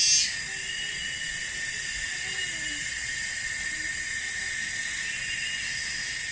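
Steady, shrill drone of a forest insect chorus, with a layered trilling tone at the start that stops under half a second in.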